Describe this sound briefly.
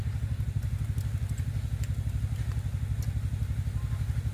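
A small engine running steadily at idle, a low even pulsing with no change in speed, with light clicks of clam shells being picked from the pile and handled.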